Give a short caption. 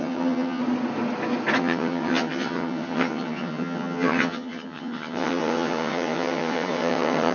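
Kobelco SK200 excavator's diesel engine running under working load, its pitch rising and falling as the hydraulics dig and swing.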